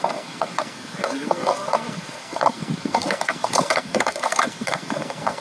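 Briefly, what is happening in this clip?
Plastic sport-stacking cups clacking together and against a wooden tabletop as they are rapidly stacked up into pyramids and swept back down.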